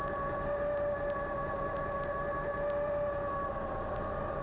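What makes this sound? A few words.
truck engine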